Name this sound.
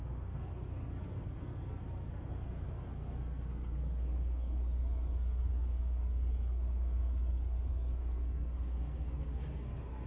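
truck engine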